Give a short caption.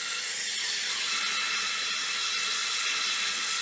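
Air hissing out of an electric water heater's open safety (relief) valve as the drained tank fills with cold water.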